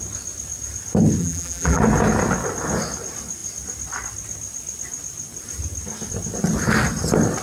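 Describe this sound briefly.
Reformed gym chalk ball crushed by hand.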